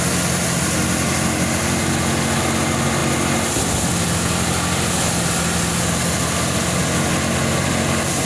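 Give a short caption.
Engine-driven paddy thresher running steadily while threshing paddy: a continuous machine drone with a hiss over it.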